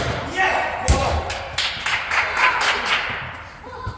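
A football being kicked on an indoor pitch: sharp thuds, the loudest about a second in, with players shouting to each other in a large reverberant sports dome.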